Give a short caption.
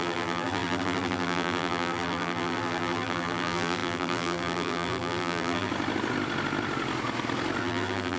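Motorcycle engine heard from a camera mounted on the bike, running steadily.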